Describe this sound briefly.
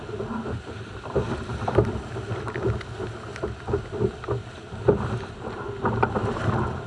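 An RS700 sailing skiff moving fast: water rushing and splashing against the hull.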